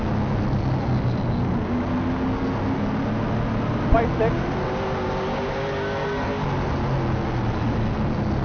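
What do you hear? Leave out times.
Late model stock car's V8 engine at racing speed, heard from inside the car.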